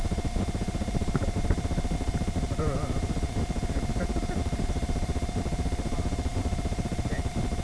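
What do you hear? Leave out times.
Supermarket aisle ambience.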